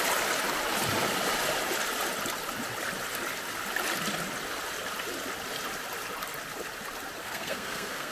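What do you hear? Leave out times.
Seawater washing and trickling over rocks at the shoreline.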